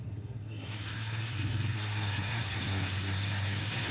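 INGCO cordless drill driving a screw into a plywood panel: the motor starts about a second in, its whine rising as it spins up, then runs steadily under load.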